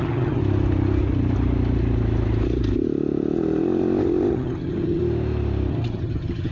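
Pit bike's small single-cylinder four-stroke engine running under throttle while riding, heard from on board. The engine note eases off about four seconds in, then picks up again near the end.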